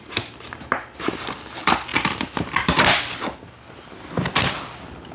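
Paper envelope and packaging being handled: irregular rustling and crackling in short bursts, the longest about two and a half seconds in and another near the end, as a card is worked out of its paper wrapping.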